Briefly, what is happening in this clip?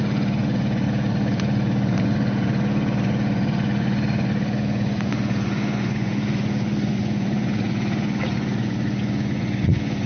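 An engine running steadily, a constant droning hum.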